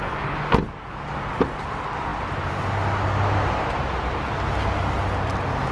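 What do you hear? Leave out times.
Supercharged 6.2-litre LS3 V8 of a 2010 Camaro SS, just remote-started and idling steadily through its stainless steel dual exhaust.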